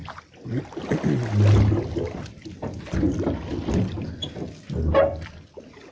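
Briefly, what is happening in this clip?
Water splashing and sloshing against a small riveted metal boat, with irregular knocks and a few heavier thumps on the hull as the boat is worked along. No motor is running.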